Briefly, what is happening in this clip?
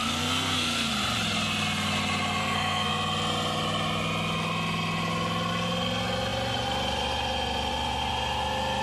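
Burnout.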